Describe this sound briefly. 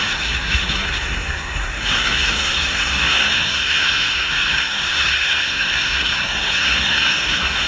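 Steady rush of wind across the camera's microphone during a parachute descent under an open canopy, loud and even.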